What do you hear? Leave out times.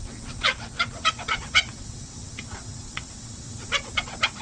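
Hand file rasping the rough sprue edge off a freshly poured lead egg sinker in short strokes.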